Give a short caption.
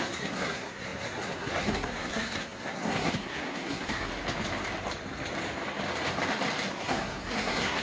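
Garden soil being poured and scooped into a plant pot: a continuous gritty rustling full of small crackles.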